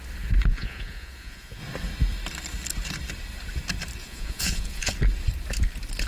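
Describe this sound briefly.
Underwater sound inside a steel shipwreck: irregular clicks and knocks, some much louder than others, over a low rumble, from a scuba diver's gear and hands bumping the structure.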